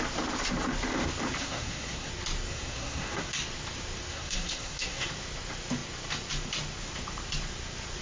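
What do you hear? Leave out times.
A row of four fans (a Lasko high-velocity floor fan and Lasko, Pelonis and vintage Holmes box fans) running on low speed, a steady rush of air with a faint motor hum. Over it come scattered sharp clicks and knocks as the speed knobs are turned.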